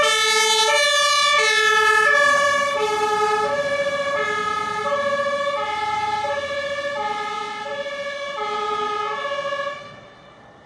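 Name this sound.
fire engine siren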